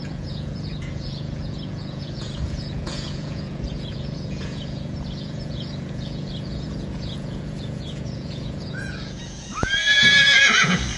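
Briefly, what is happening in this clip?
A steady low hum.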